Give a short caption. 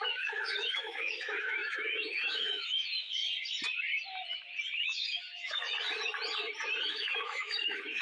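Milk squirting in quick spurts into a steel bucket as a desi cow is hand-milked.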